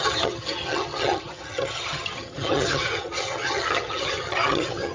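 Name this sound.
spoon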